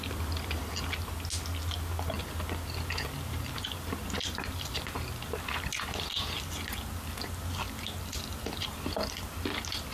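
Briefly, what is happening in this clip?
A person eating noodle soup.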